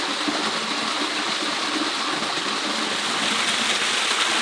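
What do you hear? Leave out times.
Small waterfall pouring into a shallow rocky stream pool.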